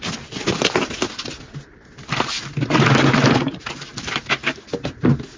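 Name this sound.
cloth rubbing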